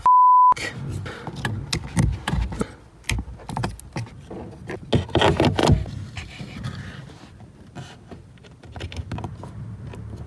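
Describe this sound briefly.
Hands working on the heater blower resistor pack under a car's dashboard: scattered plastic clicks and knocks from the wiring connector and screws.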